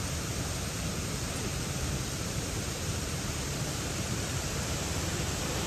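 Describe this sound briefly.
Steady rush of the Jägala waterfall, water pouring over the falls in an even, unbroken roar.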